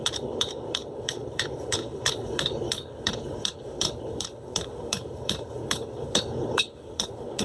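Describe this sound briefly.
Hand hammer striking a 3/16-inch A36 steel plate over the horn of a steel anvil, as the plate is forged into a curved collar.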